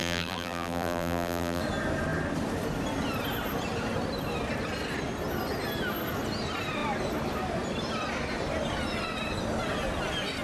Istanbul, seagulls being fed at sunset
There is probably more people than seagulls in Istanbul. But here we have as many seagulls on one spot that uncountability is probably a good means of measure to define it as a huddle. They are being fed with chicken meat by a man obviously enjoying mastering the flying flock.